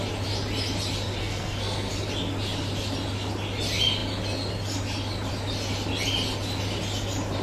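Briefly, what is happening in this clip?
Small birds chirping and twittering without pause, many short high chirps overlapping, with a few louder chirps standing out. A steady low hum runs underneath.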